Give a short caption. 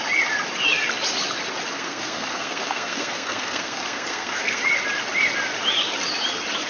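Steady flowing-water noise like a running stream.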